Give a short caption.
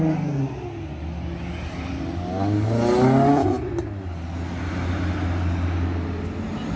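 Cars pulling away one after another, engines revving up with rising pitch over a steady low engine rumble.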